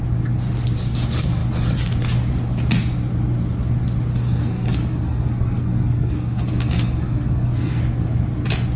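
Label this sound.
knife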